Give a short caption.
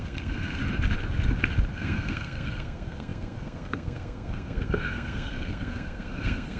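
Wind on the microphone and water sloshing around a sit-on-top kayak.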